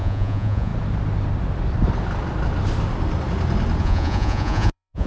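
Street traffic: vehicle engines running with a steady low rumble, and one vehicle's engine note rising as it pulls away. The sound cuts out completely for a moment near the end.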